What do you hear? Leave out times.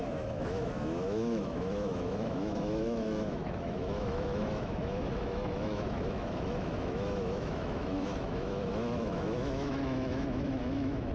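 Motocross dirt bike engine heard from the rider's helmet, revving up and falling back again and again as the throttle is worked through the track's turns and straights, over a steady rushing noise.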